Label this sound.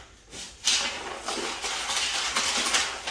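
paper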